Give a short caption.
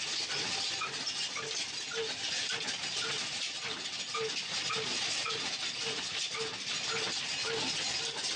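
Old black stationary diesel engine with a large flywheel running steadily under load, driving flat belts and pulleys on a line shaft for a wood-cutting machine.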